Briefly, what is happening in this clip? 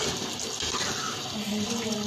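Metal spoon scraping and knocking against a metal pot while stirring chopped potatoes into a wet masala, over a soft steady sizzle.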